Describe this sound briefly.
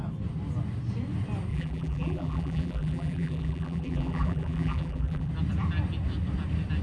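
Steady low rumble of a moving vehicle heard from inside its cabin, with voices talking in the background.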